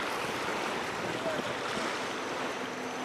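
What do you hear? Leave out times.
Sea water washing against the breakwater rocks, with wind on the microphone: a steady wash of noise.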